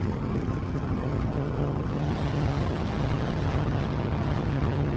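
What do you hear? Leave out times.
Chevrolet K5 Blazer's engine revving hard in soft sand.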